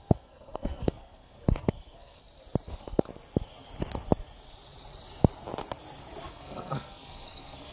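An irregular series of sharp pops and knocks, a dozen or more, coming thickest in the first half, over a steady hiss.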